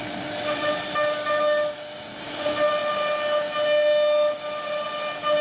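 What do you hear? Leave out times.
CNC router spindle whining at high speed as its bit carves a relief pattern into wood, with the hissing rush of the cut.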